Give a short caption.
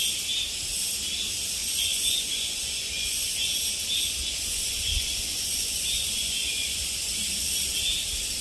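A chorus of insects making a steady, high-pitched buzzing.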